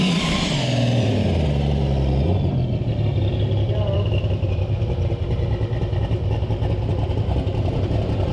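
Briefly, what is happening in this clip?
A turbocharged pulling tractor's engine at full revs under load.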